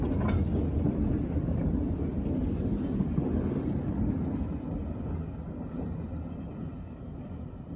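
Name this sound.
diesel locomotive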